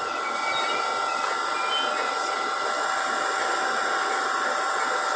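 LNER InterCity 225 train, Mark 4 coaches with a driving van trailer leading, creeping slowly into the platform: a steady running noise with a constant high whine over it.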